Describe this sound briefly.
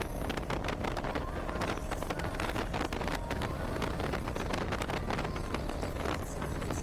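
Wind buffeting the microphone in steady gusts over the low, continuous rumble of a Harley-Davidson Low Rider ST's Milwaukee-Eight 117 V-twin cruising at freeway speed.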